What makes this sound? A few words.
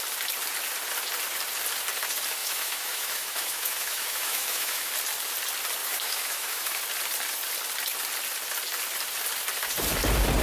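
thunderstorm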